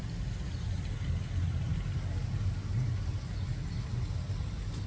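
Engines of 1930s cars and an old pickup truck driving slowly past in a line, a steady low engine rumble that swells a little in the middle.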